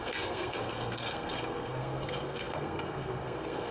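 A few light metallic clicks and clinks, mostly in the first second and a half, from the hardware of a small Balenciaga crossbody bag's strap as it is pulled on over the head.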